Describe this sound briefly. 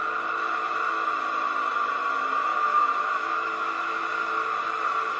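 Aprilia RS125's two-stroke single-cylinder engine running steadily at low revs.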